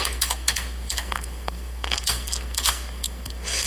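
Computer keyboard being typed on: a string of irregular single key clicks with short pauses between them, over a faint steady low hum.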